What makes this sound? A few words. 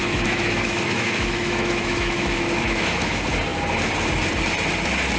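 wood chipper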